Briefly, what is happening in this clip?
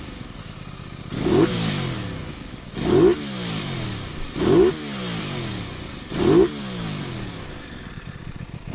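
Aprilia Tuono 660's parallel-twin engine idling steadily.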